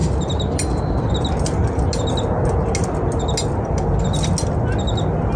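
Wind buffeting the microphone as a steady low rumble, with faint high chirps in quick groups of three repeating through it and a few sharp clicks.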